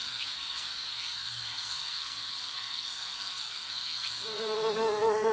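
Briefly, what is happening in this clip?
A steady high-pitched insect whine with a short falling bird chirp.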